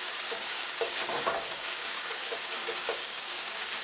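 Marinated chicken pieces sizzling in hot oil in a wok at high heat as they brown. The steady hiss of frying is broken by a few short knocks of the stirring utensil against the wok.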